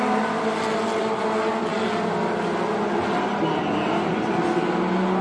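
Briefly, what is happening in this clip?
A pack of dirt-track race cars running together at racing speed, several engines blending into one steady, layered note with no single car standing out.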